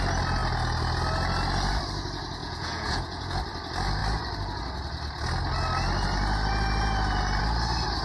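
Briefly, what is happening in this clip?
Ford 6600 tractor's three-cylinder diesel engine working under load while dozing soil with its front blade. Its pitch rises and falls over and over as the load changes.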